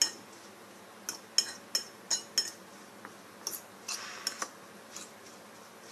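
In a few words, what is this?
spoon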